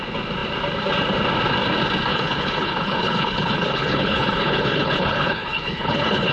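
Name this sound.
wood chipper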